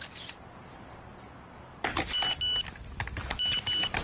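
Mobile phone message alert: two pairs of short high beeps about a second apart, signalling an incoming picture message.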